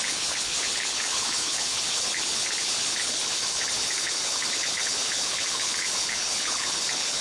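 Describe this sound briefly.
Cicada singing.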